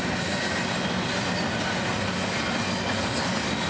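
Double-stack container train's loaded well cars rolling past, a steady, loud rolling noise of steel wheels on the rails.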